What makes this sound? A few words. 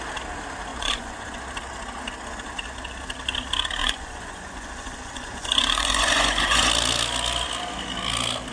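wheel loader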